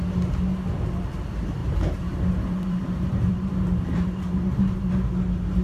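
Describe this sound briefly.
Airport subway train running between stations.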